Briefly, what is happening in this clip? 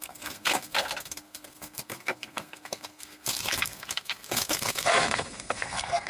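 Electric jackhammer hammering into a concrete floor in long, loud runs with brief pauses.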